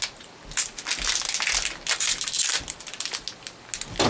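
Snack wrapper crinkling in irregular bursts as it is handled and opened, densest about two seconds in, with another loud rustle near the end.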